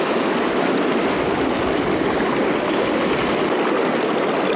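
A fast, shallow river rushing steadily.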